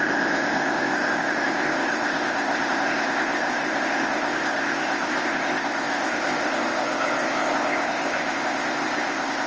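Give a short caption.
Kubota V2203 four-cylinder diesel engine running steadily.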